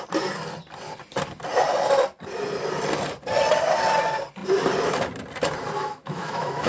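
Plastic toy lorry pushed back and forth by hand across a tabletop, its wheels running with a rasping whirr in repeated strokes of about a second each, broken by short pauses.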